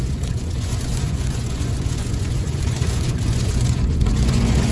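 Car driving on a rain-soaked road, heard from inside the cabin: steady tyre and road noise with rain hitting the car. It gets a little louder about four seconds in.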